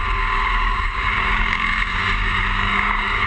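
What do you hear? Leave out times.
A BMW R 1200 GS boxer twin engine running on the move at moderate revs, its pitch rising and falling gently as the throttle changes, under a steady rush of wind noise.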